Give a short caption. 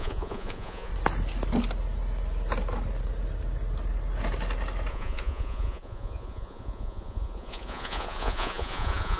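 Plastic water bottles crackling and crunching as a car tyre rolls over and flattens them, with sharp cracks as the bottles give way.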